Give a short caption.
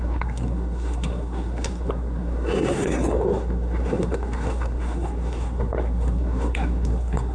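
Close-miked chewing of watermelon chunks from watermelon punch (hwachae): crisp, wet crunches and mouth sounds, with a handful of louder bursts spread through. A low steady hum lies underneath.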